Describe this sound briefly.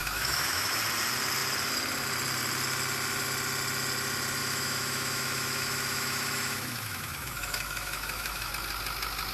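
2010 International MaxxForce 7 6.4-litre V8 turbodiesel running steadily.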